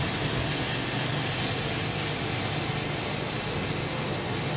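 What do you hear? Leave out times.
Plastic pelletizing line running: a steady machine hum with an even hiss over it.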